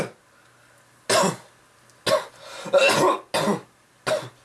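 A person coughing in a fit of about six short coughs over four seconds, the sign of the illness the narrator says he is still getting over.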